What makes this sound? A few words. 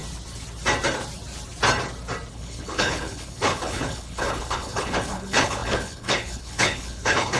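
frying pan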